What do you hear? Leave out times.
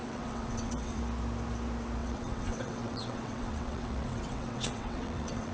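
Small propane camp stove being set up by hand: a few light clicks and clinks of metal parts, over a faint steady hum.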